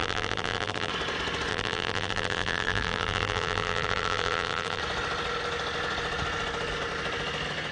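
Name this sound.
motorcycle engine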